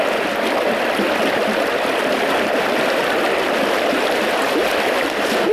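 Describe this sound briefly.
A small river's fast current rushing steadily.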